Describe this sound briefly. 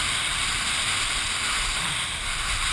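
Wind rushing over a head-mounted GoPro in its waterproof housing, with the hiss of a kiteboard skimming choppy sea water.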